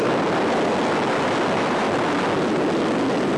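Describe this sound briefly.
Aircraft engine droning steadily in flight, heard from inside the cabin, with wind rushing past the open jump door.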